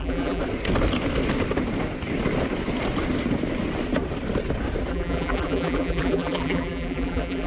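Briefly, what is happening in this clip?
Mountain bike rolling fast down a dry, loose dirt trail: steady tyre noise over dirt and gravel, with frequent small clicks and knocks from the bike over bumps, and wind on the microphone.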